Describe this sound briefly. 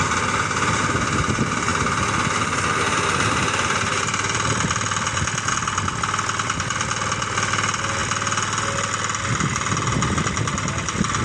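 Walk-behind crop reaper's small engine running steadily under load while the machine cuts standing wheat.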